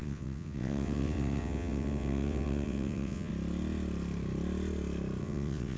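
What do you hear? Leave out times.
250 cc enduro motorcycle engine running under way, its revs rising and falling again and again with the throttle. It is held in first gear because the gear-shift lever is broken.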